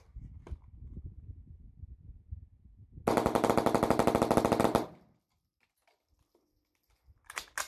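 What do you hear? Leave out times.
Short-barrelled AR with a CMMG .22 LR conversion kit and a Franklin Armory binary trigger firing.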